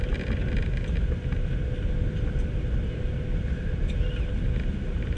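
Cabin noise of a Boeing 737-800 rolling along the runway after touchdown: a steady low rumble from the wheels and engines, with a faint steady hum and a few light rattles.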